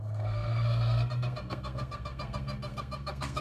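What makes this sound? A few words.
animal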